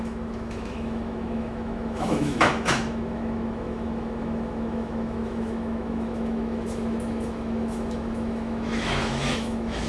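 A few sharp knocks or clatters about two to two and a half seconds in, then a softer rustle near the end, over a steady low hum.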